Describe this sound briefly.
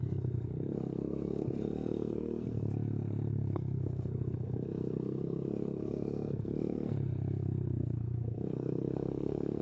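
Single-cylinder four-stroke engine of a 125 cc pit bike running under throttle on a rough dirt trail, its revs rising and falling again and again. The bike rattles and knocks over the bumps.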